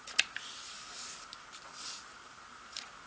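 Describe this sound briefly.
Square of origami paper rustling and crinkling in irregular bursts as it is handled and folded into a triangle, with a few sharp taps.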